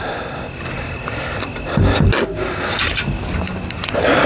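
Camo duct tape being pulled off the roll with a long ripping sound over the first two seconds, then handled and pressed down onto a foam-filled rung of a metal climbing treestand, with a couple of knocks about two seconds in.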